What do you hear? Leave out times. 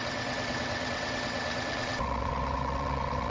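Scania R 450's 13-litre inline-six diesel idling steadily.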